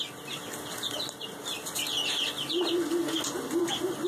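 Young chickens peeping: many quick, high peeps, each sliding downward, overlapping throughout. From about three-quarters of the way in, short lower calls join them.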